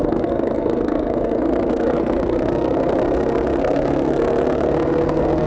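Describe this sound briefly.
Vehicle engine running under way.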